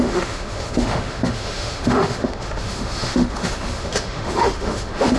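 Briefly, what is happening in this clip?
Snow Peak canvas Dutch oven storage case being handled and packed: cloth rustling with a string of irregular light knocks and clicks.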